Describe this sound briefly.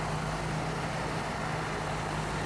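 Air ambulance helicopter running on the ground: a loud, even turbine and rotor noise with a steady low hum.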